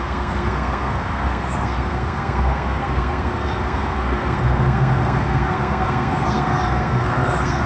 berlin wall of sound, former deathstrip, mauerweg at harbour britz-ost, 07.09.2009
Germany